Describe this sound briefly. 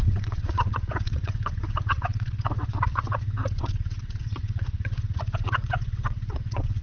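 A flock of backyard chickens, hens and a rooster, clucking in a dense, overlapping chatter while feeding. A steady low hum runs underneath.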